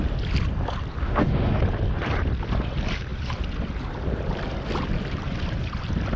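Wind buffeting the microphone in a steady low rumble, with small waves splashing and slapping against the kayak's hull.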